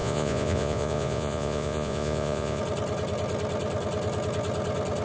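Sewing machine running at a fast, even stitching speed, with a single knock less than a second in.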